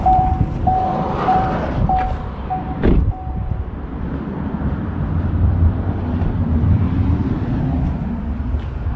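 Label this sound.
car door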